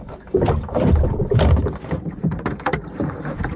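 Water slapping and knocking against the hull of a small open boat rocking at sea, in irregular strokes, with louder slaps about a second in and again shortly after.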